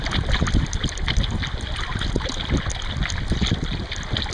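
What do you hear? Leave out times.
Wind rumbling on the microphone over the splash and slosh of water as a sea kayak is paddled with a wooden Greenland paddle.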